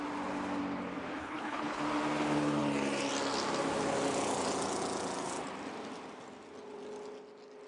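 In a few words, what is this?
race car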